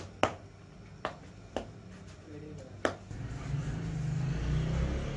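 Naan dough being divided into balls by hand on a floured counter: five sharp slaps over about three seconds as pieces are pinched off and set down. Then a low steady hum grows in the background.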